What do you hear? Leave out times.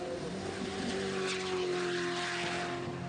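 Jet sprint boat engine running hard at high revs.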